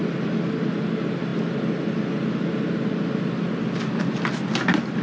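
Steady low room hum with a few light clicks and rustles about four seconds in, ending in one sharp click just before the end, from the camera or paper cards being handled.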